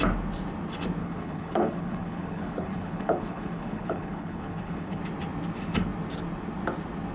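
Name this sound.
chisel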